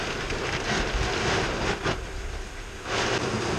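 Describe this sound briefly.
Large white plastic sheet being pulled out and spread over a concrete floor: a rustling, dragging whoosh that comes and goes.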